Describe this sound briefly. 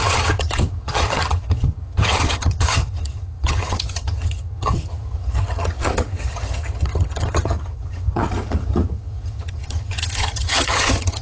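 Plastic wrapping and the wrappers of Upper Deck Series Two hockey card packs being torn open and crinkled by hand.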